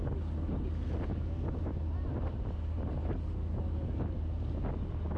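A boat's engine droning steadily under the rush and splash of churning wake water alongside the hull, with wind buffeting the microphone.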